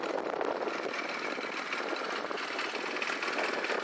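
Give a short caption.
Honda Rebel CA125's 124 cc air-cooled parallel-twin engine idling steadily.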